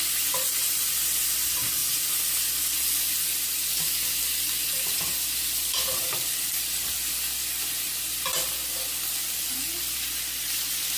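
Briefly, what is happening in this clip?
Sausage and garlic sizzling in a nonstick skillet as boiled bok choy goes in and is stirred with a spatula.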